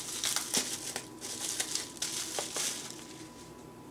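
Plastic bubble wrap crinkling and rustling as it is pulled off a small packed unit by hand, in a run of quick crackles that dies down about three seconds in.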